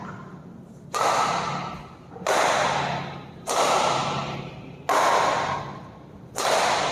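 Badminton rackets hitting a shuttlecock back and forth in a lob rally, one of them an Apacs Satelite 88 freshly strung at 29 lbs. There are six sharp hits, about one every 1.3 seconds, each ringing out in the echo of an indoor hall.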